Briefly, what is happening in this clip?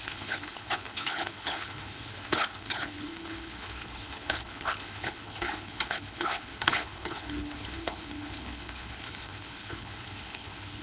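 Sliced onions and green chillies sizzling in hot oil in a nonstick pan, frying on their way to brown. A spatula stirs them, giving frequent sharp clicks and taps against the pan.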